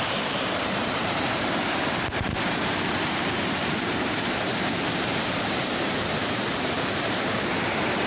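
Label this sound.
stream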